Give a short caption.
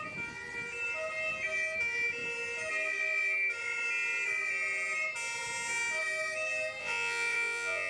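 Several two-tone fire-engine sirens sounding at once, their alternating high-low notes overlapping at different pitches and speeds, over the running engines of passing vintage fire trucks.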